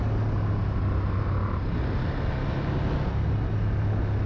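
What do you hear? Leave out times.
KTM 1290 Super Duke R's V-twin engine running at riding speed.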